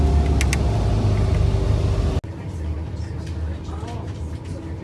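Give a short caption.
Low, steady rumble of a METRO Blue Line light-rail train in motion, with scattered clusters of sharp clicks and rattles.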